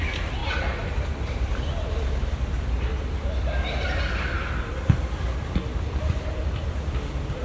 Boy is kicking the ball on the playground, children are screaming...
Recorded with Zoom H2n and Roland CS-10EM stereo microphone